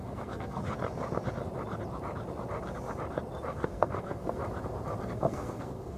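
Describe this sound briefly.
Freshly cut rim of a brown glass jar being rubbed on abrasive cloth to smooth the sharp edge: a faint, rapid scratchy rasping.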